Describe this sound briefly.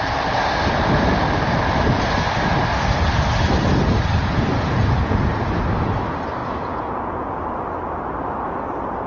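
Passenger train rushing past at speed on the rails.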